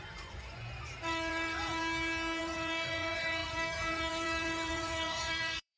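A long, steady horn blast held at one pitch, starting about half a second in and cutting off just before the end, over fairground crowd noise.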